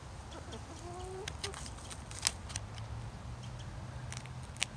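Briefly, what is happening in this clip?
Hens clucking softly and briefly, a couple of low calls, while pecking at greens, with a few sharp clicks between them.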